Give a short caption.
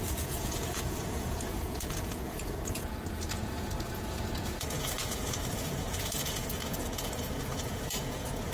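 Kitchen food-prep handling: light clicks and taps.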